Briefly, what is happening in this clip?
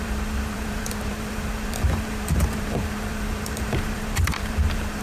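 Computer keyboard keystrokes: a few scattered, irregular key presses.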